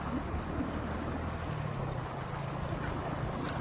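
Floodwater running across a dirt road, heard through a phone's microphone with wind buffeting it: a steady rush of noise.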